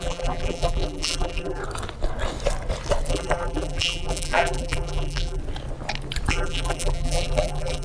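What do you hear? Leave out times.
Close-miked mouth sounds of people chewing and biting curried beef innards and rice eaten by hand: irregular wet smacks and sharp clicks.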